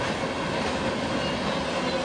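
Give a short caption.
Union Pacific Big Boy 4014's steam chime whistle blowing a series of long blasts as the locomotive approaches.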